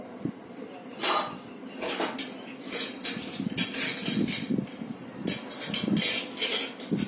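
Bedding rustling in a quick, irregular series of short bursts with light clinks as a baby squirms and rolls over on a quilt.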